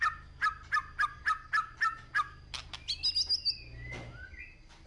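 White-rumped shama (murai batu) singing: a rapid run of about ten sharp repeated chirps, roughly four a second, then a high whistled warble and a falling note.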